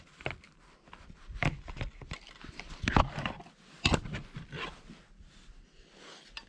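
Irregular clicks, knocks and rustles of a Canon EOS DSLR being handled and set up for shooting, with two sharper knocks about three and four seconds in.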